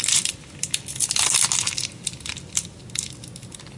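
Crinkling and rustling of a trading-card pack's wrapper as fingers pick and pull at its sealed end, trying to get it open. There are scattered crackles, with a louder rustle about one and a half seconds in.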